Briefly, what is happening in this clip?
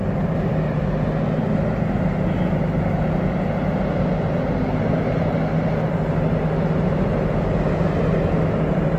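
Diesel engines of JCB backhoe loaders running steadily as a front loader bucket pushes soil, a low even engine drone.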